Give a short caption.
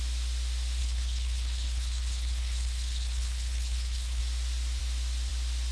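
Steady low electrical hum with an even hiss over it, unchanging throughout: the recording's background noise.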